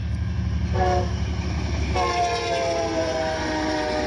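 Amtrak passenger locomotive's air horn sounding at a grade crossing: a short blast about a second in, then a long chord blast from about two seconds in that sags slightly in pitch. A steady low diesel engine rumble runs underneath.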